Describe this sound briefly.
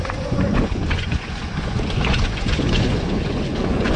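Mountain bike rolling downhill over a dirt and leaf-littered trail: tyre rumble and wind buffeting the camera microphone, with the bike's frame and parts rattling and clattering over the rough ground.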